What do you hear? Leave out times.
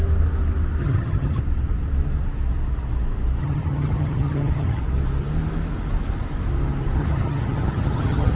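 Road traffic noise: a steady rumble of cars driving by, with engine hums drifting slightly in pitch.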